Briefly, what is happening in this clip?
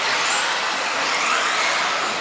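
A field of 4WD off-road RC cars racing, their electric motors whining in repeated overlapping rising sweeps as they accelerate and back off, over a steady hiss.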